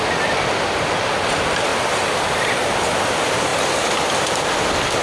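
Steady rushing outdoor background noise, even throughout, with a few faint short ticks about two seconds in and again past the four-second mark.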